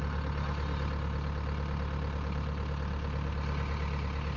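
Kobelco SK75UR mini excavator's diesel engine idling steadily, heard close up at the open engine bay.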